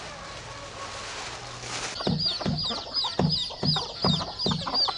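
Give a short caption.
Chickens clucking, among scattered short clicks and rustles.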